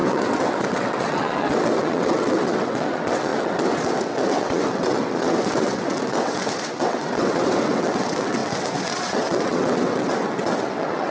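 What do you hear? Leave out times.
Fireworks going off continuously, with many bangs and crackles in quick succession from aerial shells and rockets bursting.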